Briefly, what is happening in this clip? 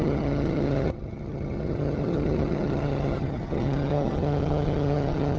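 Bajaj Pulsar RS200 single-cylinder motorcycle engine running on the move.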